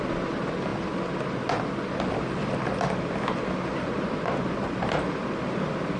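A paintbrush taps six times against paper on an easel board. The taps are short and sharp, spread between about one and a half and four and a half seconds in, over a steady background hiss.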